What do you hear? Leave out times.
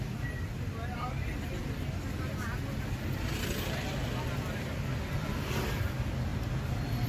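Steady low rumble of a car's engine and tyre noise heard from inside the cabin while moving slowly in traffic.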